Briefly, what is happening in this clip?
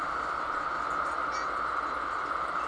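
Steady hiss of running machinery, unchanging throughout.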